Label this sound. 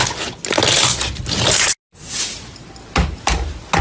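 slime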